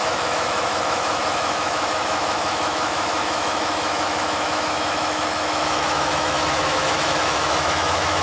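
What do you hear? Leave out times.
Colas Rail Freight Class 70 diesel locomotive's V16 engine running at a standstill, with a steady whirr over the engine beat.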